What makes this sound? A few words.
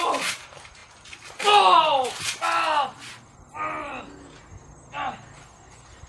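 people shouting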